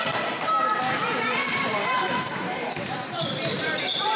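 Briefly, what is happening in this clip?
Basketball game in a gymnasium: a ball bouncing on the hardwood court in repeated short knocks, with indistinct voices of players and spectators calling out over the hall.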